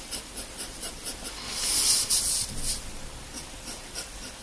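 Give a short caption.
Graphite pencil scratching on drawing paper in a quick run of short shading strokes.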